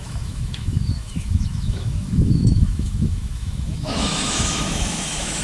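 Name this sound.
wind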